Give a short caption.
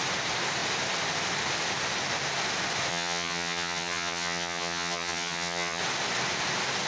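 Heavy rain falling steadily, with water streaming and dripping off a roof edge. The sound is a loud, even hiss with no breaks.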